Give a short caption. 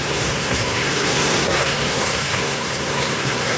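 Chicken thigh pieces sizzling steadily in hot oil in a pot.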